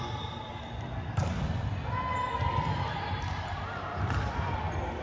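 Indoor ball game: a sharp ball hit about one and a half seconds in, followed by a couple of lighter knocks and voices.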